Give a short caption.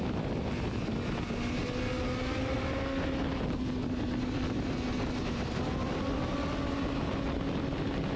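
BMW S1000-series motorcycle's inline-four engine under way, its pitch rising and falling several times as the revs change.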